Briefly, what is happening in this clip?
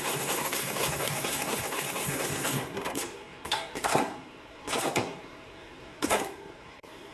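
HIGHTEX 7273PLK automatic pattern sewing machine stitching through heavy harness webbing, a fast, even run of stitches.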